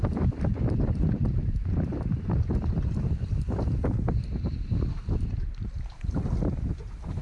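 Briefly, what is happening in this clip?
Strong wind buffeting an action camera's microphone: a dense low rumble broken by many short crackles.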